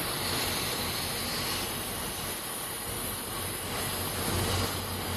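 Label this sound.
train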